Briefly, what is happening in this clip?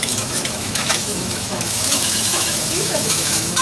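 Minced garlic sizzling in oil on a steel teppanyaki griddle.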